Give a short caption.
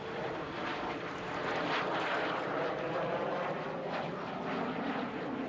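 Kawasaki T-4 jet trainer of the Blue Impulse team flying overhead, its twin turbofan engines making a loud, continuous jet noise that swells gently in loudness.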